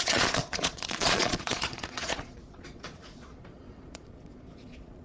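Foil trading-card pack wrapper crinkling and tearing as it is ripped open by hand, a rapid run of crackles that stops about two and a half seconds in.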